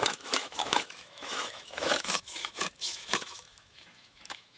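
Katla fish being cut into pieces on a boti, the upright curved blade: a quick run of scraping, crunching strokes as the scaly pieces are pushed through the blade, easing off after about three and a half seconds.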